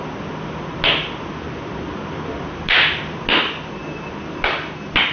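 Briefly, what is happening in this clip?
Open-handed slaps to the face, traded in turn between two people.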